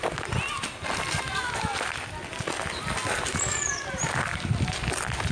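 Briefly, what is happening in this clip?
Footsteps crunching unevenly on dry dirt ground.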